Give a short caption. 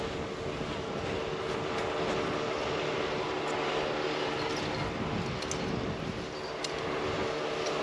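Wind rushing over the microphone and skis sliding and scraping on packed snow as a skier descends a groomed slope, over a steady low hum.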